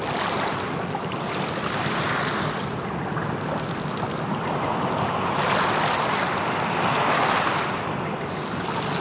loading... - Small waves by the sea
Recorded using a SoundDevices Mixpre3 and a Sennheiser 8050 stereo set.
17 April 2019, ~20:00